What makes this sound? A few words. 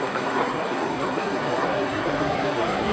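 water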